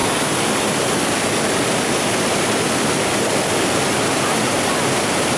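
Loud, steady rush of a waterfall, white water pouring over a rocky ledge and cascading into a pool below.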